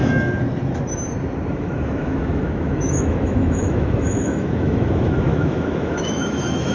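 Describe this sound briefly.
Double-stack container cars of a freight train rolling past, steel wheels clicking over the rail joints.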